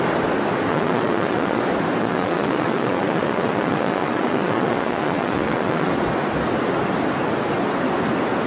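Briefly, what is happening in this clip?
River water rushing in a steady, even flow.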